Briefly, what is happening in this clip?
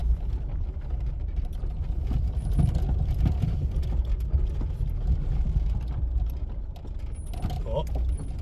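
Inside a Lada Samara rolling slowly down a rough, broken gravel track: a steady low rumble from the car and its tyres, with scattered knocks and rattles from the body and suspension on the uneven surface.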